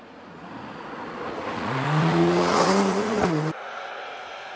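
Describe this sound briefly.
A hot hatchback accelerating hard up a mountain road toward and past the listener. Its engine note climbs steadily in pitch and loudness.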